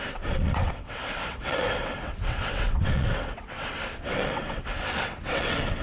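A man breathing heavily into the microphone, with loud breaths coming about once a second.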